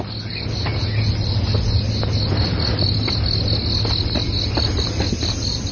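Insects chirping in a fast, even, high-pitched pulse of about five chirps a second over a steady high hiss, with light irregular footsteps on stone steps.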